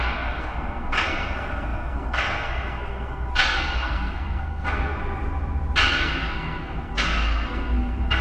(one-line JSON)
{"title": "Ola checks the echo, Old drain tunnel Łódź, Poland - Ola checks the echo, drain tunnel ?ód?, Poland", "date": "2012-04-05 12:50:00", "description": "Aleksandra trying to define the echo of a oval shaped drain tunnel under the freedom square of Lodz. Made during a sound workshop organzied by the Museum Sztuki of Lodz", "latitude": "51.78", "longitude": "19.45", "altitude": "209", "timezone": "Europe/Warsaw"}